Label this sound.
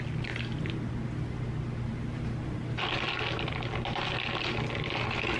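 ice cubes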